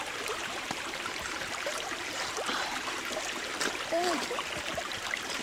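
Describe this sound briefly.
A shallow stream runs over stones with steady water noise and some splashing. Scattered sharp clicks and knocks come from large freshwater mussel shells being handled and set down on rock.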